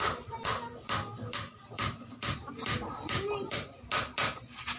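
Hammer driving a nail into an old wooden plank: a steady run of sharp blows, about two a second.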